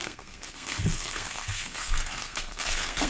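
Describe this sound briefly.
Scattered knocks and rustles as a cardboard trading-card box is handled.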